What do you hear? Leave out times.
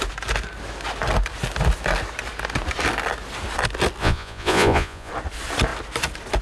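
Steel spade blade scraping and jabbing into dirt along the edge of a buried sheet of metal, prying at it: an irregular run of gritty scrapes and sharp knocks.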